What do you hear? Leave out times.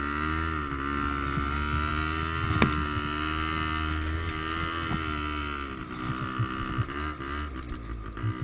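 Quad bike engine running under load, towing a kayak through snow.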